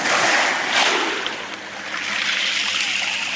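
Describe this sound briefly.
Sea waves washing up and back over a pebble beach.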